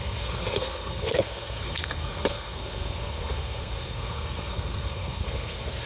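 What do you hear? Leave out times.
Steady high-pitched chirring of crickets, with a few sharp clicks scattered through it.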